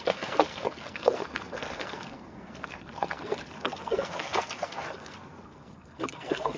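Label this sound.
fish splashing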